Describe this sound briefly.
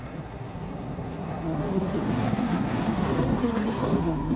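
CrossCountry Class 170 Turbostar diesel multiple unit pulling in alongside the platform, its underfloor diesel engines running with a steady low hum and two short hisses.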